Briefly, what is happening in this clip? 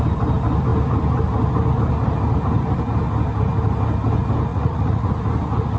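Hoover H-Wash 700 front-loading washing machine spinning its drum on a cottons 60° cycle, a steady low hum of motor and drum that holds unchanged throughout. The load is heavily over-sudsed.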